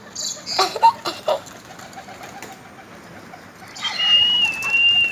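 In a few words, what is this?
myna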